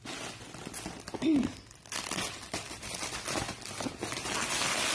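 Clear plastic wrapping crinkling and crackling in irregular bursts as hands handle it and pull it open. A brief vocal sound about one and a half seconds in.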